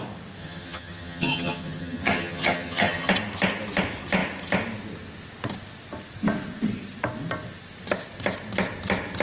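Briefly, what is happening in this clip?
Kitchen knife chopping fresh ginger on a cutting board: a single cut.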